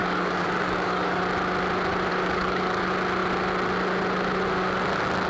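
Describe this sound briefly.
Vintage West Bend two-stroke kart engine running at racing speed, its pitch climbing under acceleration and dropping off when the kart slows, several times over.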